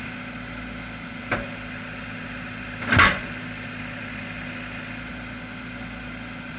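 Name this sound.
seismic weight drop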